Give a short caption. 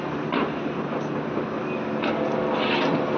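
Distant fireworks going off across a city: several sharp bangs.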